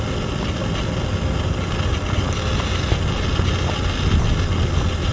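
Steady low wind rumble on the microphone, with a few faint footsteps of sneakers on concrete and gravel.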